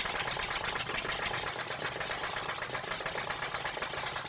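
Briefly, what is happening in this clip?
Steady, fast mechanical rattling from a small machine, running without a break.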